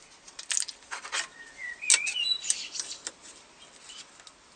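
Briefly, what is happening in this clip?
Scattered clicks, taps and light rattles of hands working a power drill's keyless chuck.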